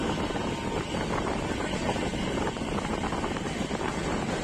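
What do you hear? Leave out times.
Wind rushing over the microphone from a moving passenger train, over the steady rumble of its wheels on the rails. The noise runs loud and even, with no break.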